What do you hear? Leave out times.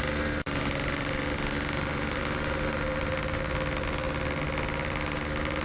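Yamaha RX-King's single-cylinder two-stroke engine running under way through a Standart Belek Packing Power aftermarket exhaust, its pitch slowly climbing.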